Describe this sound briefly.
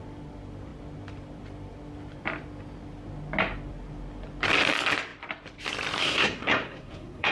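A deck of tarot cards being shuffled by hand: scattered sharp snaps and taps of cards.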